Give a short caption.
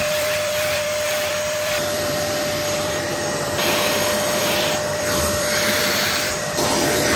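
Dyson DC08 Telescope cylinder vacuum cleaner running steadily: an even rush of air under a steady motor whine as its crevice tool and dusting brush are drawn over carpet, skirting and upholstery, picking up fluff and dust. A few small clicks and one sharp knock of the nozzle against a surface come through.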